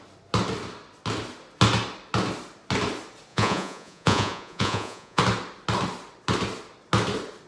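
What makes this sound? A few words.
basketball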